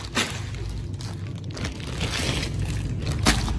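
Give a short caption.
Plastic courier mailer bag crinkling and rustling as hands open and handle it, with a few sharp crackles of the plastic.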